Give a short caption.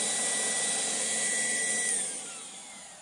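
Battery-powered cordless leaf blower running at full speed, a steady rush of air with a high electric-motor whine.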